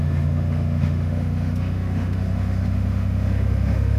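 Modified Toyota 4Runner's engine running steadily at low revs as the truck crawls up a rock ledge, getting a little louder near the end.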